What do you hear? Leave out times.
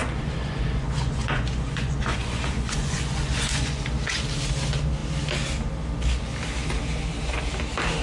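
Scattered taps and rustles of a sheet of paper being slid and repositioned on a tabletop and a paint marker being handled, over a steady low hum.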